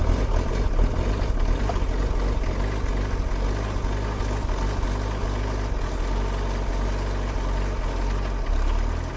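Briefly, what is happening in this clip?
Diesel car engine cold-started in freezing weather.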